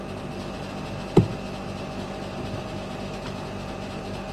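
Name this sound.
room tone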